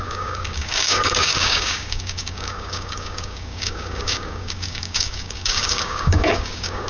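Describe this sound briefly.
Blackened stainless steel chainmail rings clicking and rustling as the mesh is handled and rings are worked into it, with a few louder metallic clicks.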